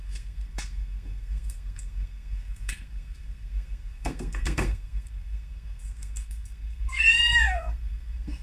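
Maine Coon kitten gives one high meow that falls in pitch, about seven and a half seconds in, the loudest sound here. Before it come scattered light clicks and a brief rustle about halfway through, as the feather wand toy is played with.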